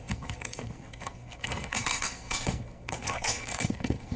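Cardboard box being opened and handled by hand: a rapid run of sharp clicks, scrapes and crackles from the card flaps and packaging, busiest and loudest in the second half.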